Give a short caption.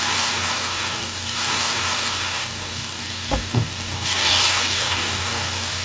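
Sliced eggplant, onion and green onion sizzling in a hot stainless steel pan as they are stirred with a wooden spoon.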